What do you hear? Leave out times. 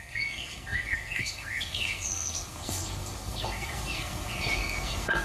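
Birds singing and chirping.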